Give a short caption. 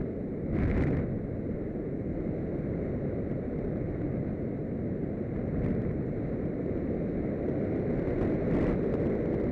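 Wind rushing over the microphone of an onboard camera on a Solius RC glider in flight.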